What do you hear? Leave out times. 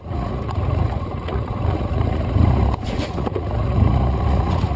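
BMW GS adventure motorcycle's engine running on a rough dirt trail, its pitch rising and falling with the throttle. Occasional sharp knocks come from the bike jolting over bumps.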